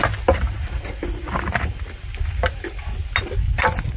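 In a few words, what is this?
clinking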